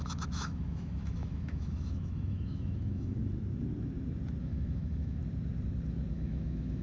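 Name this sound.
car engine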